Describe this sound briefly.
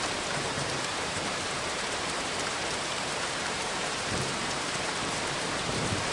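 Steady heavy rain falling and pattering on hard surfaces.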